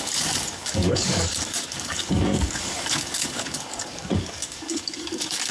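Sekelbos (sickle bush) twigs crackling and snapping as an elephant breaks and strips them with its trunk: scattered sharp cracks and rustles, with a louder cluster of cracks near the end.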